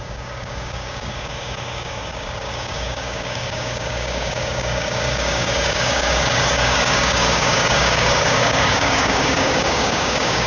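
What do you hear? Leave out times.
A line of semi-trucks passing one after another on a wet road: diesel engines running over a steady hiss of tyres through water.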